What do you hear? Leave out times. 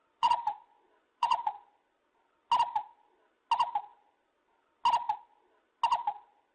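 Greater coucal calling.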